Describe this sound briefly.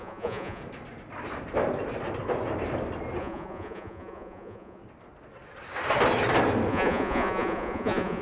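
Freight cars rolling past with repeated bangs and clanks as the slack in the couplers between cars runs in and out, over the rumble and clatter of steel wheels on the rails.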